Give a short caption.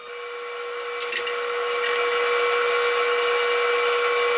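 TIG welding arc on aluminium, a steady buzzing hiss that stops, restarts and changes in loudness several times as the bead is laid around the fittings. A constant hum runs underneath.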